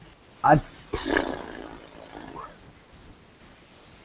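A man's voice: a short hesitant "I", then about a second in a long breathy exhale that fades out.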